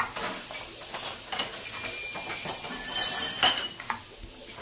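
Metal utensils clinking and scraping against a pan over steady sizzling, with sharp clicks throughout and the busiest clatter about three seconds in.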